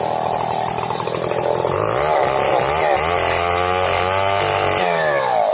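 Two-stroke chainsaw running at high revs as its long bar cuts through a large tree trunk. Its pitch rises and falls repeatedly in the middle, then sinks near the end.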